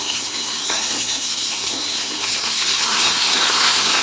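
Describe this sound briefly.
Chicken pieces frying in hot oil in an aluminium kadai.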